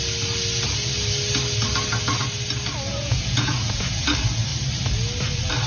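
Pigeon breasts frying with onions and garlic in foaming butter in a hot pan, sizzling steadily, while a metal spoon scrapes and clicks against the pan as the butter is basted over the meat.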